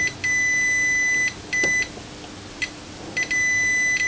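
Multimeter continuity beeper sounding as the test probes make and break contact on the CD player's motor driver IC pins: one high steady tone that comes and goes in several short and longer beeps, then holds steady from about three and a half seconds in. The beep shows an unbroken connection between the motor and its driver IC.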